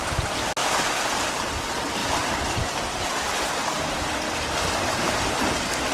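Small waves lapping and washing over a rock at the water's edge: a steady wash of water that cuts out for an instant about half a second in.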